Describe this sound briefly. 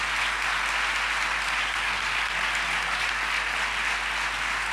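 Audience applauding steadily, with a few faint voices beneath the clapping.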